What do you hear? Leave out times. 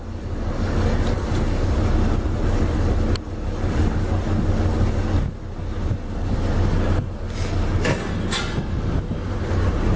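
Mersey ferry Snowdrop's engines running under way with a steady low rumble, with wind buffeting the microphone.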